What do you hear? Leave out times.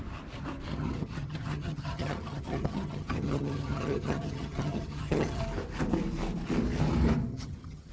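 Wide-tip refillable paint marker scraping and squeaking across wall and glass in a series of short tagging strokes.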